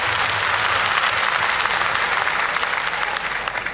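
A large audience applauding, the clapping thinning out near the end.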